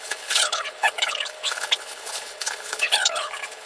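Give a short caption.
Parcel packaging being torn and unwrapped by hand: irregular crinkling and tearing with sharp clicks.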